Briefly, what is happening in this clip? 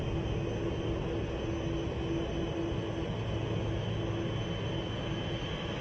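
Boeing 747 jet engines running with a loud rushing roar.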